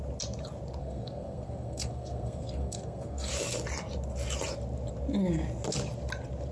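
Close-up biting and chewing of juicy watermelon, with scattered short wet clicks. A brief hummed voice sound comes about five seconds in.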